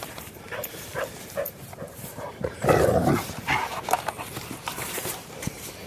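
A dog vocalizing in a series of short sounds, the loudest about two and a half seconds in.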